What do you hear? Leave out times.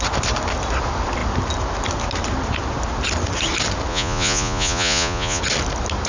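A knife working along a dry stick.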